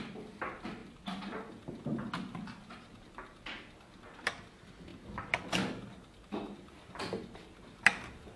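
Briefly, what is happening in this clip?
Wooden chess pieces clacking onto the board and being taken off, with the buttons of an analogue chess clock pressed between moves in a fast blitz game: a rapid, irregular series of sharp clicks and knocks.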